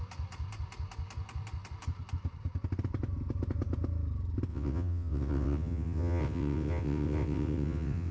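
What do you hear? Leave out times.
Enduro dirt bike engine running at low revs.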